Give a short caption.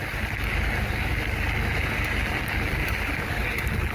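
Wind buffeting the microphone of a bicycle being ridden along a trail: a constant low rumble, with a steady hiss from the tyres rolling on the path that swells and fades.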